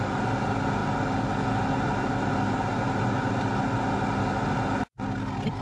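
Fume extractor fan running with a steady hum. The sound cuts out briefly about five seconds in.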